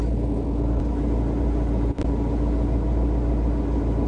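Loud, steady low rumble of a car running, heard inside the cabin through a phone's microphone, with a brief dropout about two seconds in.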